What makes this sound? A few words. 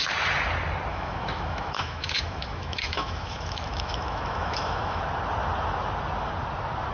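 air rifle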